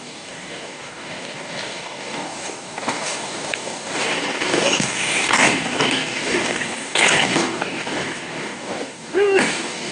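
Mountain bike coming down a dirt trail toward the microphone, its tyres on the loose dirt growing louder, with two sharp knocks about five and six and a half seconds in.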